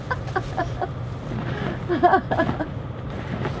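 A person laughing in short, rapid bursts, twice: once at the start and again about two seconds in.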